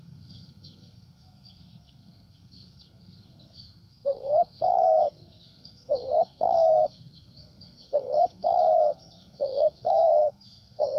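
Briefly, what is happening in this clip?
Spotted dove cooing.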